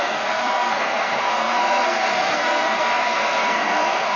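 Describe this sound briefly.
Handheld hair dryer running steadily, a rush of air with a steady motor whine, blowing on a freshly painted crackle-glazed frame to dry the top coat so it cracks.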